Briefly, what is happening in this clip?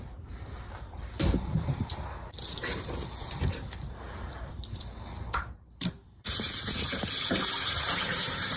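Scattered knocks and handling sounds as raw pork ribs are worked in a stainless-steel sink.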